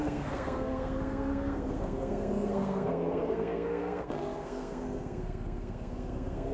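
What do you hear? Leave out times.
BMW GS boxer-twin motorcycle pulling away and accelerating through the gears.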